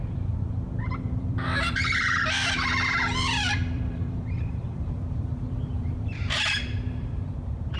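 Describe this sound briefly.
A flock of wild green parrots squawking in loud, harsh bursts of overlapping calls, with quieter gaps between the bursts. A faint steady hum sits underneath.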